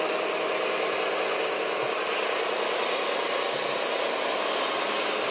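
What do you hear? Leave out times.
Radio-controlled scale construction machines running steadily: the onboard engine sound system and hydraulics of a Liebherr 956 excavator model working its boom.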